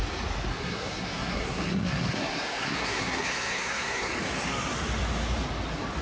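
City street ambience: road traffic passing and wind on the microphone, with a short loud thump about two seconds in.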